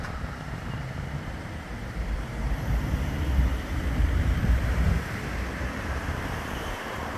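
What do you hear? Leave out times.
A Bombardier Flexity 2 tram pulling away and fading into the distance.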